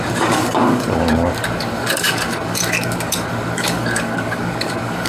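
Light metallic clicks and ticks of wire being twisted and bent by hand, scattered and irregular, with one sharper click under a second in.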